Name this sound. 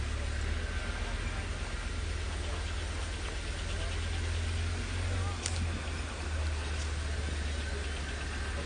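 tank engine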